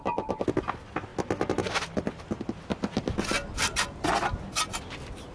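Rubber mallet knocking paving bricks down into their sand bed around a steel post: a rapid run of knocks at first, then more scattered knocks.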